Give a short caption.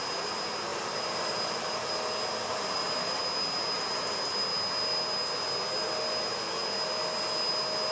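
BISSELL MultiClean Allergen Pet Slim upright vacuum cleaner running steadily on carpet, its motor giving a high whine over a steady rush of suction.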